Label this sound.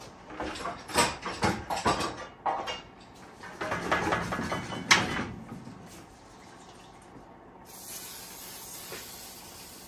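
shovel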